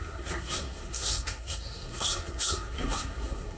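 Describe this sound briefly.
Four-week-old German shepherd puppies eating wet food from a bowl: irregular small smacks, licks and clicks with soft rustling as they jostle on the blanket.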